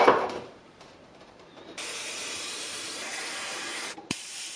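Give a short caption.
Steel compressor clutch parts and a pulley clinking, clanking and scraping as they are handled on a steel workbench and vise.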